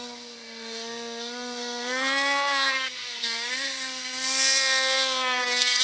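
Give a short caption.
Turbocharged two-stroke 800 snowmobile engine running hard at a steady high pitch as the sled climbs a steep hill in deep snow.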